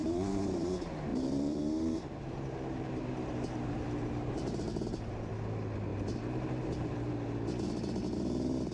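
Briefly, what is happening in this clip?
Suzuki LT500R Quadzilla's 500cc two-stroke engine, fitted with an FMF Fatty pipe and Powercore silencer, revving up and falling back again and again under hard acceleration.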